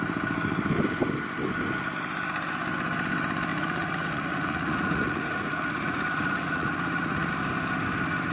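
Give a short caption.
Single-cylinder diesel engine of a two-wheel walking tractor running steadily under load as it hauls a loaded cart through mud.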